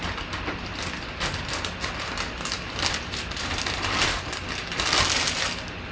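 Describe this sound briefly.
Irregular light clicks and crinkly rustling from handling.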